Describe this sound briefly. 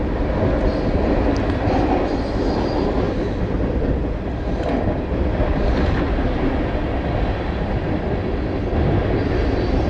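River current rushing steadily around a wading angler, a constant low rumble.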